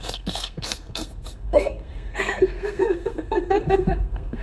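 A woman and a man laughing together: a quick run of breathy bursts, then broken voiced laughs.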